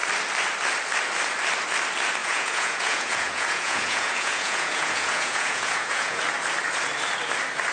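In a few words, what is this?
applause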